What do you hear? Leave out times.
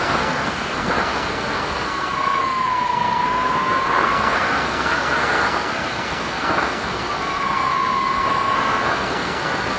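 Onboard audio of the Dancing Wings FPV Spanner RC plane in flight.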